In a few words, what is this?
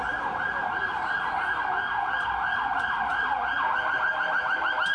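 siren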